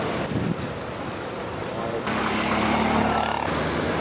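Street sound of trucks and road traffic, a steady rushing noise with faint voices in the background. It gets louder a little past two seconds in, with a low engine hum.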